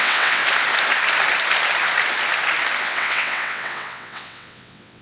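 An audience applauding, then dying away about four seconds in.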